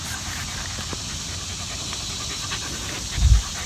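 Rat terrier panting softly and steadily, with a few small ticks. A dull low thump about three and a half seconds in is the loudest sound.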